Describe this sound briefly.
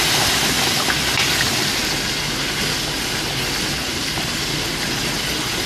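Chicken curry simmering in a nonstick frying pan, a steady hiss of bubbling sauce, with a couple of light knocks of a wooden spoon against the pan.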